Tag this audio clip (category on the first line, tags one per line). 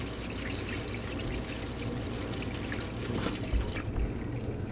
Sound effects > Natural elements and explosions
fountain
water
field-recording
nature
ambient